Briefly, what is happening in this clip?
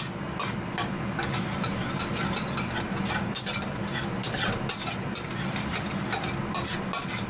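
Minced garlic sizzling in hot oil in a stainless steel wok, while a metal spatula stirs it, scraping and clicking sharply and irregularly against the wok.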